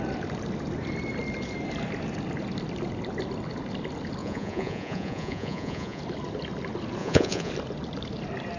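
Steady trickling and running of swimming-pool water, with one sharp click near the end.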